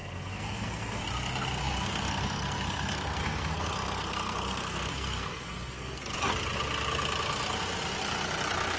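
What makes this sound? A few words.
tractor engine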